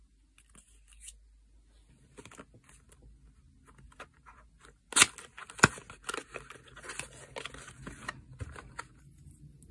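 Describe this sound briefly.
Close-up handling sounds of nail-art work: scattered light clicks and taps of tools and small containers.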